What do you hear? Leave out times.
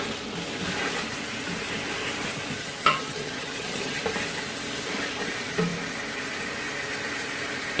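Mutton frying in its masala in an aluminium pot: a steady sizzle, with a wooden spoon stirring and knocking against the pot now and then.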